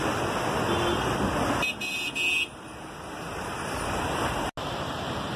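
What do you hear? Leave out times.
Steady rushing of fast river water tumbling through rapids below the dam.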